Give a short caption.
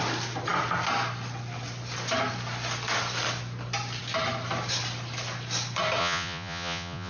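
Plastic wrap crinkling and rustling in irregular bursts as it is pulled off a stack of charger plates, with occasional knocks of the plates being handled.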